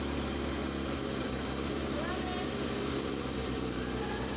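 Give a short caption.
Turbocharged Honda B18 four-cylinder engine running steadily at idle on its first start-up after the build, the idle set a little low.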